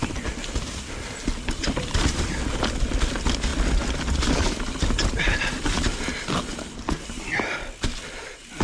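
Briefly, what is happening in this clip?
Mountain bike ridden down a leaf-covered rocky singletrack: tyres rolling over dry leaves, dirt and rock, with many small rattles and knocks from the bike over the bumps and a steady low rumble.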